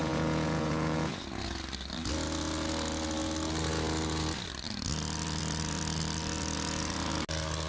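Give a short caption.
Stihl KM131 petrol combi-engine driving a long-reach hedge trimmer attachment, running at high throttle with a steady note while the blades cut the hedge.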